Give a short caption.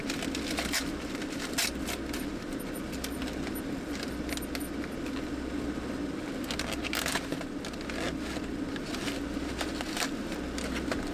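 Steady car hum.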